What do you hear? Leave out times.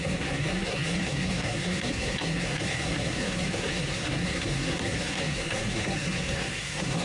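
3D printer running, its stepper motors giving a steady pitched hum with scattered light ticks.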